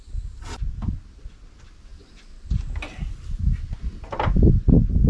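Handling noises: scattered knocks and rustles as parts are taken out of a cardboard box, with a cluster of heavier thumps about four seconds in.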